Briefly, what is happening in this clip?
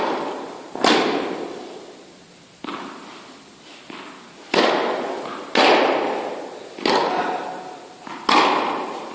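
Tennis rally: sharp pocks of rackets striking the ball.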